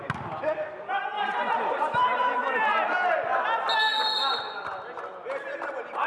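A referee's whistle blown once, a short steady blast of under a second about four seconds in, over players' shouting. A football is kicked with a thud at the very start.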